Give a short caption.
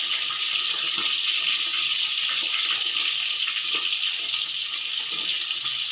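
Chopped garlic, scallions and chilies sizzling steadily in melted margarine in a wok.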